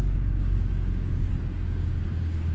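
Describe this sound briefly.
Low, steady rumble of a motor vehicle on the move, swelling and easing a little now and then.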